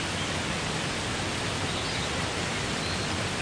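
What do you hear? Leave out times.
Waterfall: a steady, unbroken rush of water pouring down over rocks.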